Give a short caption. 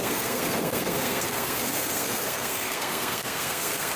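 Steady rain hiss.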